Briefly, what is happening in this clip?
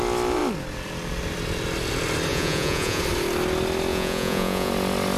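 Loud single-cylinder engine of a Yamaha underbone scooter run hard on a racetrack, heard on board.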